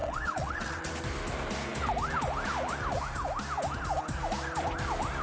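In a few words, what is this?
siren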